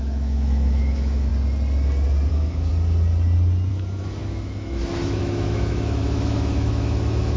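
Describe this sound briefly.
Engine and drivetrain of a 2007 Orion VII 30-ft transit bus running, heard from inside the bus.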